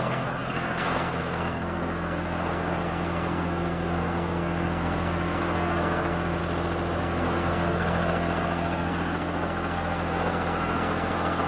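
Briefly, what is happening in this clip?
John Deere tractor's diesel engine running steadily at about 1700–1800 rpm with the PTO engaged, giving a constant low hum.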